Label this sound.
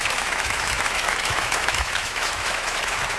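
audience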